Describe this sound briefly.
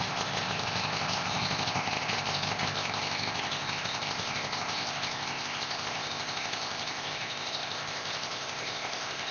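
A 2007 Harley-Davidson Sportster 1200 Low's air-cooled V-twin, fitted with Screaming Eagle pipes.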